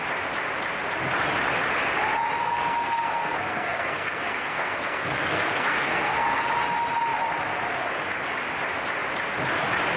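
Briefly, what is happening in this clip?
Crowd applauding steadily, a dense clapping that goes on without a break.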